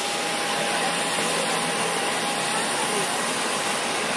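Jet airliner engines on a runway: a steady rushing noise with a thin, steady whine running through it.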